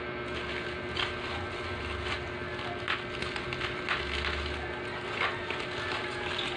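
Plastic packaging crinkling and crackling as a parcel is unwrapped by hand, with scattered sharp clicks, over a faint steady hum.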